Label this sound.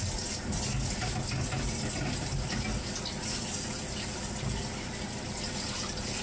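dishes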